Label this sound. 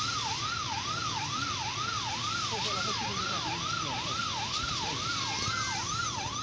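siren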